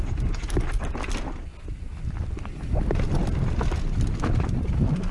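Downhill mountain bike descending dirt singletrack, heard from a helmet-mounted camera: a steady rumble of wind on the microphone and tyres on dirt, with frequent rattling knocks from the bike over roots and rocks, easing briefly about one and a half seconds in.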